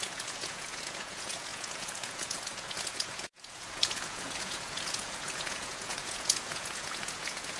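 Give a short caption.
Steady rain, an even hiss spattered with many sharp drop ticks.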